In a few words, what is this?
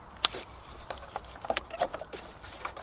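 plastic clips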